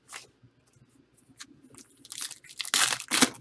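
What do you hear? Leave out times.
Foil wrappers of Panini Contenders football card packs being torn open and crinkled by hand, in three loud bursts of tearing and rustling.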